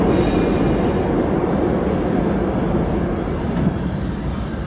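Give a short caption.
New York City subway train, an R142 on the 2 line, pulling out of the station and running off into the tunnel: a steady rumble of wheels and motors that fades gradually.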